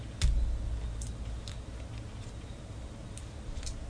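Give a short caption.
Clear hard-plastic card holders being handled, giving scattered light clicks and taps.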